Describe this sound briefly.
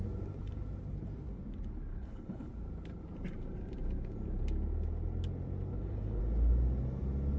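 A car's engine and tyres rumble steadily, heard from inside the cabin while driving, rising and falling a little in loudness, with a few faint light ticks.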